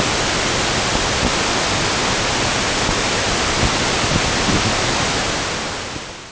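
Steady, even hiss like static, with a few faint ticks in it, fading out smoothly near the end.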